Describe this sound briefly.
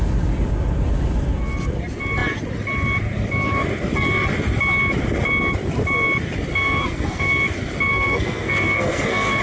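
Shuttle bus engine running.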